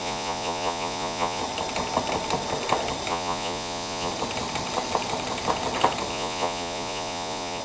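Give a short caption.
Homemade hobby CNC milling machine running.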